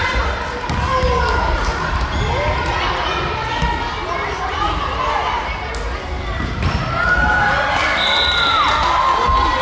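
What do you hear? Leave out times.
Children shouting and calling during a dodgeball game in a large sports hall, with a ball thumping and bouncing on the hall floor.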